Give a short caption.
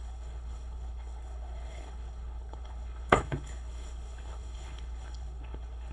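A few light clicks and clinks of a glass milk mug being handled.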